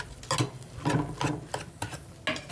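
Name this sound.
stirring pot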